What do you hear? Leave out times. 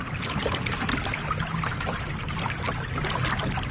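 Steady rushing of river water around a fishing kayak.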